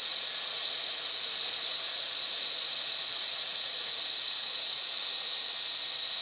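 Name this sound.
tool grinder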